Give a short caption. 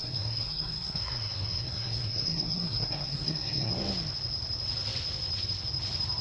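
Steady high-pitched insect drone in the forest, one unbroken tone, over a continuous low rumble.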